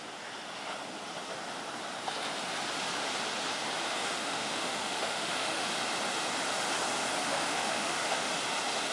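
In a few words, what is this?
ocean waves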